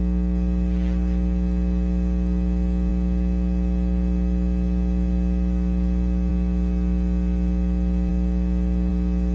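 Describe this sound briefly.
Steady electrical mains hum on the courtroom audio feed, with no speech, while the lawyers confer at the bench. A few very faint ticks sit under it.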